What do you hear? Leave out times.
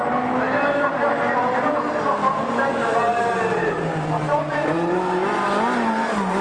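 Alpine A110's rear-mounted four-cylinder engine revving up and down as the car is driven hard through a slalom, the engine note rising and falling with each turn.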